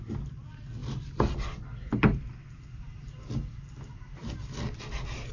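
Large knife slicing through a slab of homemade bacon, the blade knocking against a wooden cutting board several times, loudest about two seconds in.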